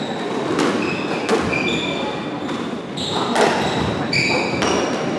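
Squash rally: sharp knocks of the ball off rackets and court walls about every second, with short high squeaks of court shoes on the wooden floor.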